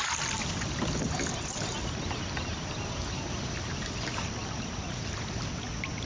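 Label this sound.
fish splashing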